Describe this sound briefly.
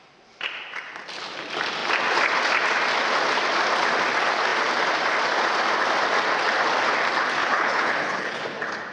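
Audience applauding.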